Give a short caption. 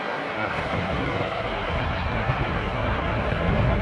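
Ryanair Boeing 737's jet engines running at taxi power, a steady even noise with no distinct whine.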